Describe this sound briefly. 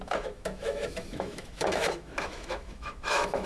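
Nvidia Quadro 4000 graphics card being worked into a PCIe slot in a Mac Pro tower: irregular scraping and rubbing with scattered clicks as the card catches on the slot's metal retaining hook.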